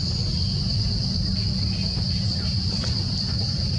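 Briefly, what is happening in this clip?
Steady insect chorus, crickets chirring in one continuous high band, over a low rumble.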